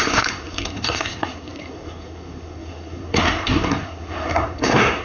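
A few light taps in the first second and a half, then after a short quiet, paper rustling in two short bouts as a printed instruction sheet is handled.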